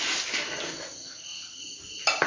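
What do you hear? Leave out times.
Steel spoon stirring dry flour and cornflour in a bowl.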